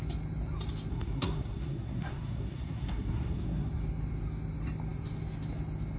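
Steady low engine rumble, with a few light clicks over it.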